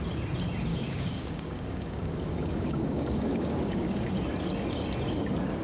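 Small stream flowing and gurgling steadily, with a few brief, faint high chirps above it.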